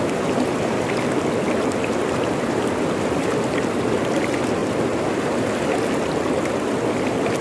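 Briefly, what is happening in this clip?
Fast-flowing river rushing and splashing over rocks, a steady full rush of water.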